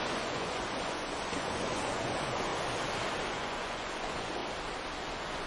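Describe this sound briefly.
Ocean surf breaking and washing onto a beach.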